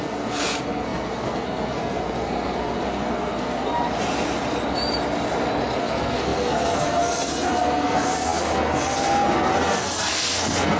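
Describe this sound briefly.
Steel wheels of an NJ Transit commuter train squealing as the train rolls on a curved track.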